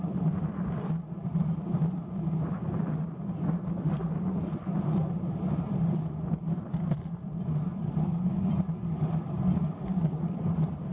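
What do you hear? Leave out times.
Wind rushing and buffeting over a handlebar-mounted camera's microphone on a moving road bike, over a steady low hum from the rolling tyres.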